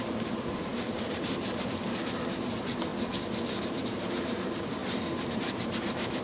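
A cloth pad rubbed in quick back-and-forth strokes over an engraved chrome-plated sewing-machine faceplate, working Simichrome metal polish into the plating. The strokes stop shortly before the end.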